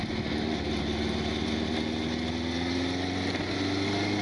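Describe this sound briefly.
Honda CB1000 Super Four's inline-four engine under way.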